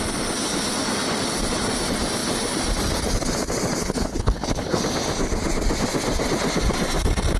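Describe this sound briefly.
Helicopter running on the helipad with its rotor turning: a steady, loud engine and rotor noise over a thin, steady high whine.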